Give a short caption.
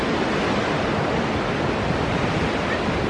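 Ocean surf washing steadily against a rocky shore. Over it a bird calls.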